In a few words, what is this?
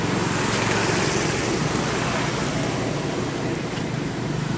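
road traffic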